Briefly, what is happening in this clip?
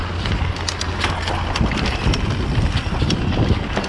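Mountain bike riding over a grassy dirt trail: wind buffeting the microphone and a low tyre rumble.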